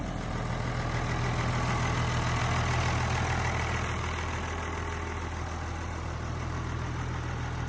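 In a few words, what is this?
tractor engine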